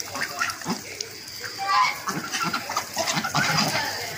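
Domestic geese feeding on grass, with scattered short soft calls and pecking noises; one call about two seconds in is the loudest.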